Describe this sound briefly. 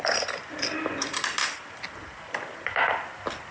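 Jewelry being handled and set into a tiered fabric-covered jewelry box: scattered light clicks, small knocks and brief scrapes at irregular intervals, like beads and trays tapping together.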